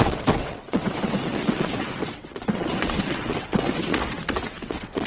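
Rifle gunfire: irregular shots and short strings of shots, coming thick and fast near the end.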